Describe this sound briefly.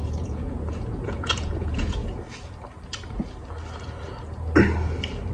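Close-up eating sounds: chewing with wet mouth clicks and smacks, mixed with fingers squishing and mashing rice and fish on a plate.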